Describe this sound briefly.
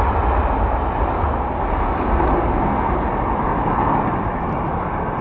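Jet noise from a departing F-35A's F135 turbofan, a steady rush that fades and grows duller as the fighter climbs away after takeoff.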